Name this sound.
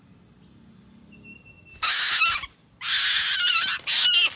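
koel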